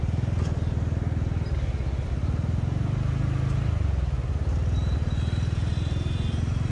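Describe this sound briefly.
Motorcycle engine running on the move through traffic, its low note rising and falling with speed.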